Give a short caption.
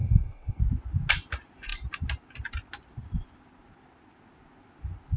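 Typing on a computer keyboard.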